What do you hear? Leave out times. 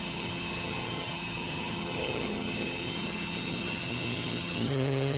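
Electric motor and propeller of an FPV flying wing running steadily, its pitch stepping up and down with the throttle.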